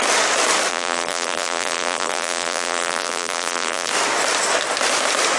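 Fireworks going off in a dense, continuous crackle of many small pops and snaps.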